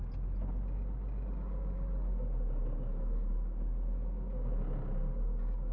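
Farm tractor's diesel engine running steadily, heard from inside the cab as a deep, even hum.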